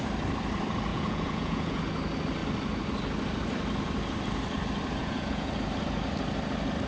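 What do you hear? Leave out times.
Scania R440 tractor unit's 13-litre inline-six diesel idling steadily.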